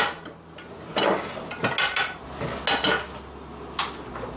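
Glassware clinking and a cabinet door knocking as a glass measuring cup is taken out of a kitchen cupboard: a string of sharp knocks and clinks, about eight in all.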